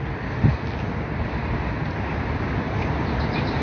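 Steady low outdoor background rumble with one brief soft thump less than a second in.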